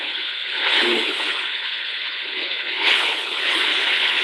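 Chicken pieces sizzling as they are browned in oil in a hot pot, stirred with a wooden spoon: a steady frying hiss.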